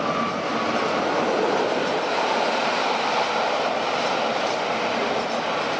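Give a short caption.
Container freight train's wagons running past at line speed: a steady rumble and clatter of wheels on the rails.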